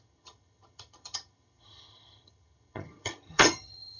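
Handling of metal tools and air fittings: a few small clicks and taps, then two sharp metallic clanks near the end, the louder one ringing on for most of a second like a steel tool set down on metal.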